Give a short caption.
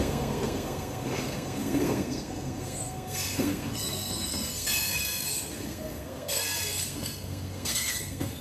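Sri Lanka Railways Class S11 express train running over the track, with a steady rumble and scattered clicks of the wheels on the rails. Four bursts of high-pitched wheel squeal come through.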